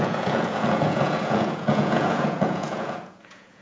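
Cassini's Radio and Plasma Wave Science (RPWS) antenna recording turned into sound and played over loudspeakers: a dense crackling hiss of little pings, each one a tiny ring dust particle hitting the spacecraft on a ring-grazing orbit past Saturn's rings. It stops about three seconds in.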